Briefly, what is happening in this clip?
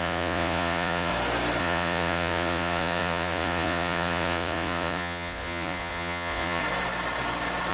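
Craftsman 8-inch bench grinder running steadily while a dull 3/4-inch drill bit is sharpened on its wheel.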